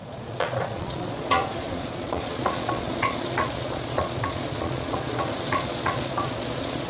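Chopped garlic and char siu sizzling in hot garlic oil in a stainless steel wok, stirred with a wooden spatula that knocks and scrapes against the wok about three times a second, each knock giving a short metallic ring.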